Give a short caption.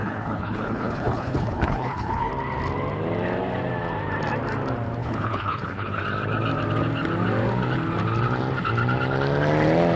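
Car engine revving hard and dropping back again and again, with tyres squealing as the car slides, heard from inside the open cockpit.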